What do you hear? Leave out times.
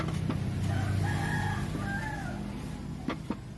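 A wooden pole pounding roasted rice husk charcoal in a metal drum.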